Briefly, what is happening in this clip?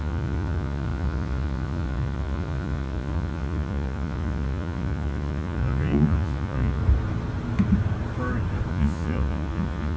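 Car engine idling steadily under a low hum, with faint voices in the background.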